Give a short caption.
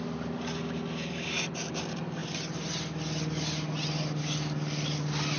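A long carbon fishing pole being shipped out over the water, the pole sections rubbing and sliding in a long series of strokes, over a steady low hum.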